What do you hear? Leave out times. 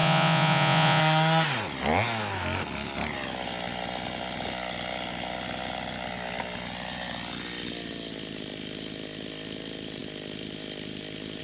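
Gas chainsaw cutting through a log: the engine revs up to full throttle and holds there through three long cuts, dropping back briefly between them.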